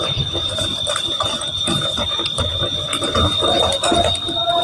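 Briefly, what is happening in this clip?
Wire hand whisk stirring a thick butter-and-flour dough in a glass bowl, its wires clicking and scraping irregularly against the glass.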